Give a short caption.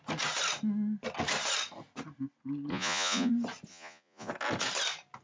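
Salvaged wooden boards being handled and fitted against a framed wall, giving irregular wood-on-wood scraping, rubbing and knocks, with a few short low creaks.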